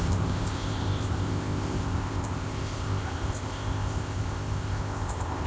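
Outdoor background: a steady low rumble, with faint, very short high chirps scattered every second or so.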